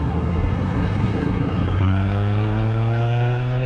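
Mercedes-AMG GT R Roadster's twin-turbocharged 4.0-litre V8 accelerating, its exhaust note climbing slowly and steadily in pitch.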